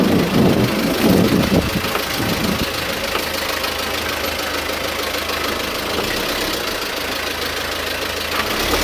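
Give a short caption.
A car driving slowly over a bumpy dirt forest track: the engine running low under light throttle.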